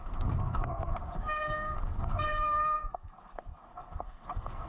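Mountain bike brake pads squealing twice, each a high, steady tone about half a second long, over the rumble of tyres rolling on a wet, muddy trail that fades after the second squeal. The pads are hot and wet from the rain, which makes them squeal like this.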